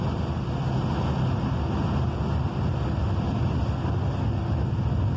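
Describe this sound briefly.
Norfolk Southern freight cars rolling past on the rails with a steady rumble.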